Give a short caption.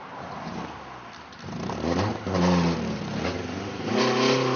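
Rally cars at full throttle on snow-covered forest stages, one after another.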